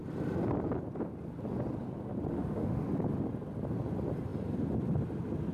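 A motorcycle riding through city street traffic, with wind buffeting the microphone in an uneven low rumble.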